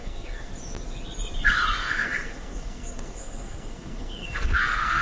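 A male black grouse at its lek chuffing twice, a loud hissing sneeze about a second in and again near the end, with faint chirps of small birds between.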